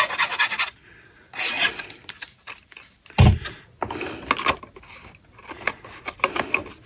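Craft paper rustling and rubbing as it is handled while liquid glue is applied to the bag's base, with small clicks and one sharp knock on the table about three seconds in.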